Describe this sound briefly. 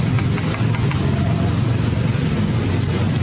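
Loud, steady engine noise with a low hum, like vehicle traffic running without a break.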